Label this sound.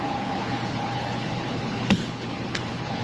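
shop machinery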